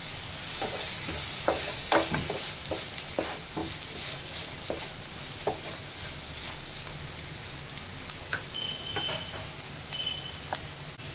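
Shredded cabbage, onion and green chillies sizzling in oil in a non-stick frying pan while a wooden spatula stirs them. The spatula knocks and scrapes against the pan, mostly in the first half.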